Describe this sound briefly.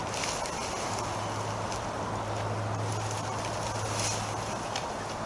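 Dry, matted old grass rustling and crackling as it is pulled off a pile and loaded into a wheelbarrow.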